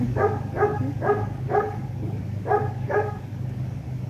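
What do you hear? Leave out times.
Baby macaque giving short, repeated high calls, about eight of them, some in quick pairs, over a steady low hum.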